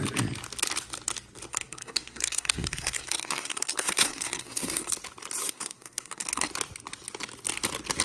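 A foil trading-card pack wrapper crinkling as it is torn open and handled, a dense run of crackles that dies away at the end.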